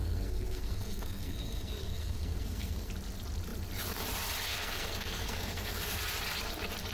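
Chicken curry bubbling and sizzling in its gravy in an aluminium kadai on a gas stove, over a low steady rumble. The sizzling hiss grows louder from about three and a half seconds in.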